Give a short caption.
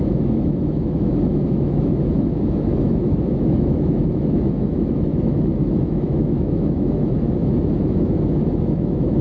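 Steady low cabin drone of an Airbus A320neo in flight, engine and airflow noise heard from inside the cabin at a window seat.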